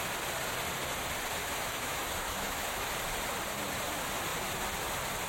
stuttgart, königstr, fountain
a modern fountain in the shopping zone - spraying water rings
soundmap d - social ambiences and topographic field recordings
Stuttgart, Germany, 19 June 2010